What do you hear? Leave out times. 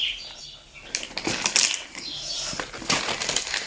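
Plastic wrapping of a bag of wood pellets being pulled open and handled, rustling and crinkling in irregular bursts with short pauses between them.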